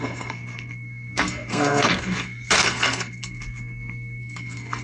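Plastic packaging rustling and crinkling as items are handled and packed into a plastic basket, in two short bursts about a second and a half and two and a half seconds in, with light clicks between. A steady low electrical hum runs underneath.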